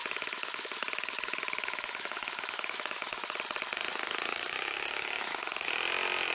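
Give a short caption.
Saito FA-65 single-cylinder four-stroke glow engine turning a 12x6 propeller at a steady idle of roughly 2,200–2,700 rpm.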